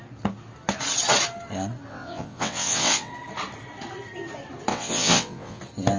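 Bread dough being pulled apart and pressed by hand on a metal worktable: intermittent rubbing, scraping swishes with light knocks, about four main swishes.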